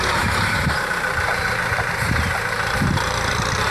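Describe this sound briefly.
Kubota M6040 SU tractor's diesel engine running steadily as it pulls a plough through the soil.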